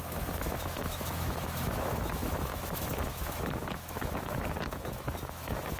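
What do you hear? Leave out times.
Wind buffeting the microphone of a flat-fender Jeep driving at road speed, over the steady drone of its engine.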